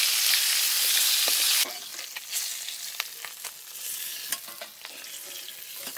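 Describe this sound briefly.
Rohu fish-head pieces frying in hot mustard oil in a metal wok.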